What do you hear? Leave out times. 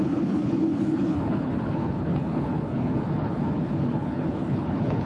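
Steady engine and airflow noise inside the cabin of a Boeing 767-300 descending on approach.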